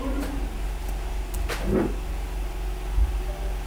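Steady low background hum on the recording, with a brief faint vocal sound about two seconds in and a short low thump after three seconds.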